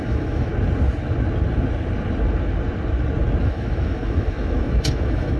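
Car air conditioning blowing steadily right next to the microphone: a dull, even rush of air that masks everything else. There is one short click about five seconds in.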